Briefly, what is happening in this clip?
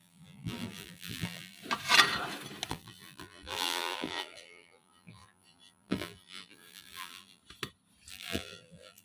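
Kuznetsov porcelain plates being handled: clinks, knocks and short scrapes as the plates are lifted, turned over and set against one another, in several bursts with quiet gaps between.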